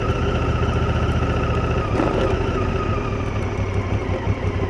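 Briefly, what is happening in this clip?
Honda Africa Twin's parallel-twin engine running steadily under way, its revs easing off and picking up again several times, with a few short knocks from the bike along the way.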